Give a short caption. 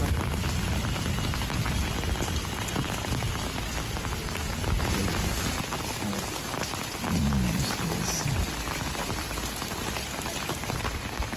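Steady rain falling, a dense hiss of drops with many small individual drop taps.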